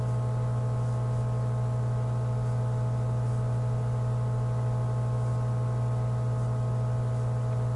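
Steady electrical mains hum with a stack of overtones, unchanging throughout.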